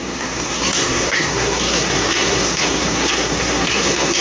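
Scattered light clicks and clinks of utensils against bowls and the hot pot, about eight of them, over a steady background hiss.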